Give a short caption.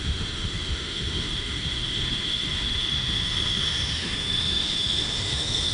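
Water hissing and whistling as it rushes through the water meter and a newly installed pressure reduction valve while the meter valve is opened and the pipes refill.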